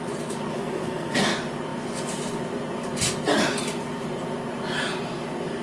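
A woman's short coughs, a few times, the loudest about three and a half seconds in, over a steady faint hum.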